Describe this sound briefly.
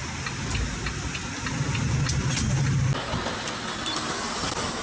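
Tractor-trailer's diesel engine running as the truck is driven, heard from inside the cab.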